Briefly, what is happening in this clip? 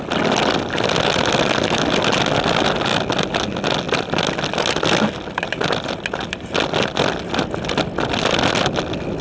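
Specialized Stumpjumper mountain bike riding over dirt trail and dry leaves, heard from its frame: the tyres roll and crunch, and the bike clatters and rattles with many short knocks over bumps.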